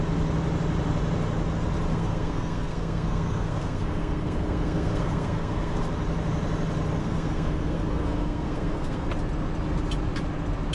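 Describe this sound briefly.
Tanker truck's diesel engine and road noise heard from inside the cab while driving, a steady hum.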